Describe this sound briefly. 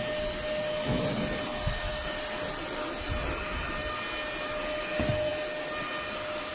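Milunho 9500Pa cordless handheld car vacuum running with a steady motor whine and suction hiss as it works over fabric car seats.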